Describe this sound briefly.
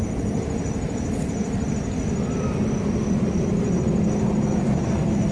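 Steady outdoor background.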